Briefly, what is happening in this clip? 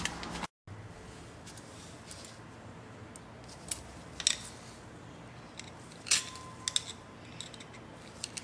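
Small metallic clicks and ticks of a stainless steel worm-drive hose clamp being handled and tightened with a flathead screwdriver.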